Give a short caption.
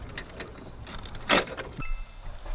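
Scattered knocks and clatter of wooden boards being handled on a pickup truck's wooden bed.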